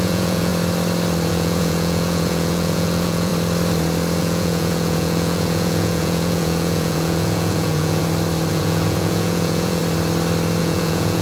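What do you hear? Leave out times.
Mercruiser 350 (5.7 L) V8 with throttle-body fuel injection running steadily at one speed, without cutting out. It is running rough, and the intermittent stalling is suspected to be a fuel-pressure problem.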